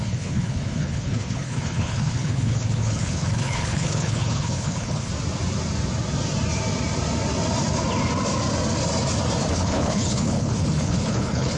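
Steady low rumble of wind on the microphone, a little louder in the second half, with a few faint short high chirps.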